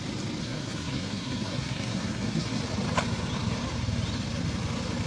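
Steady low rumble of an idling engine, with a few faint short high chirps and one sharp click about three seconds in.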